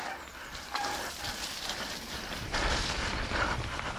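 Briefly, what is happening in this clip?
Mountain bike rolling down a rough dirt trail: tyre noise and the bike rattling over the ground, with wind buffeting the microphone.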